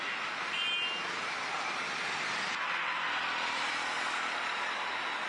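Road traffic in a congested jam: a steady noise of idling and crawling cars, auto-rickshaws and motorcycles, with a short horn toot about a second in and another near the end.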